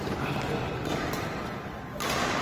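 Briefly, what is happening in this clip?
Badminton rally: a few sharp racket strikes on the shuttlecock and a brief shoe squeak on the court floor, echoing in a large sports hall.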